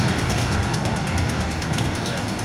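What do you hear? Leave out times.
Street traffic: cars and motorcycles passing on a city road.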